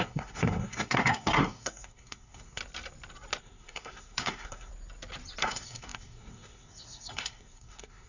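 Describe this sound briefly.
Handling of a disassembled mixer grinder.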